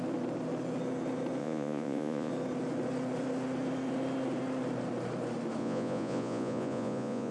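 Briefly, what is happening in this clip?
Piaggio Zip 50 scooter engine running flat out, heard from on board the scooter.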